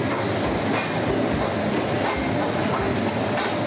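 Nilgiri Mountain Railway X-class steam locomotive close by, giving a loud, steady hiss and rumble with a faint low beat.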